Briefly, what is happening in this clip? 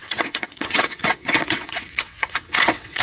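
Plastic packaging crackling and clicking in irregular sharp snaps as a packet of brass air-line compression fittings is handled and opened.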